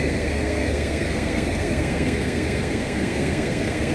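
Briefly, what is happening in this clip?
Patalkot Express LHB coaches rolling out of the station and away down the line.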